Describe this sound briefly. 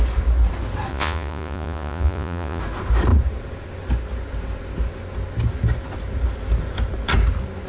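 Clear plastic packaging crinkling and a cardboard box rustling as a reed diffuser is unpacked, with scattered sharp clicks and a few louder knocks from handling the box.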